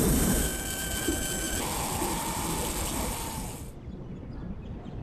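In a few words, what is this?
grinding wheel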